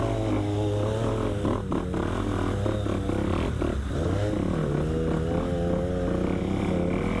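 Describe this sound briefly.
Dirt bike engine under way, its pitch rising and falling as the rider works the throttle and shifts gears.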